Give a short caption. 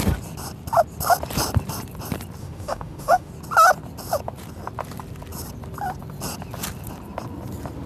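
Rabbit noises.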